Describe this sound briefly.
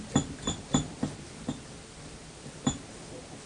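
Foam sponge brush dabbing and wiping Mod Podge onto a clock's frame.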